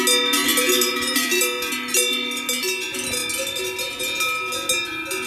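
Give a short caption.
Many cowbells ringing together in an irregular, continuous jangle, as from a herd of Alpine cattle wearing bells.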